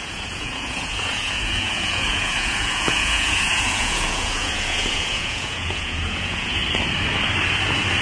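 Steady rain falling on wet pavement, an even hiss that grows slowly louder.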